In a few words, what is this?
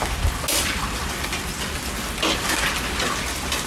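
rain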